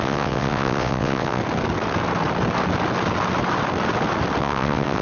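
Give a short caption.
Steady wind rush over the microphone of a motorcycle riding at road speed. Underneath it the BMW R nineT's air/oil-cooled boxer twin runs faintly, its note coming and going.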